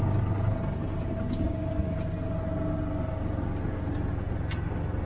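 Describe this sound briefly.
Vehicle engine running steadily as it drives along a dirt road, heard from inside the cab.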